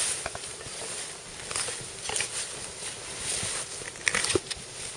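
Rustling, scraping and scattered small clicks from gloved hands and a knife working on a deer carcass lying in snow, with a few sharper clicks about four and a half seconds in.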